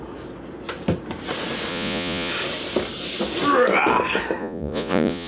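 A foam-packed 3D printer being hauled out of a cardboard box: foam and cardboard rubbing and scraping against each other, loudest about three and a half seconds in, with a few knocks, one sharp one near the end.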